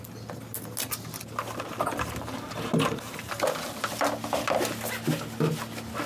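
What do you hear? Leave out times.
Plastic pantry storage canisters and food packaging being handled on a countertop: irregular clicks and knocks of lids and containers, with some crinkling.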